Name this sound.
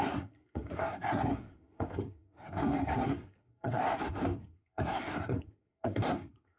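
hand plane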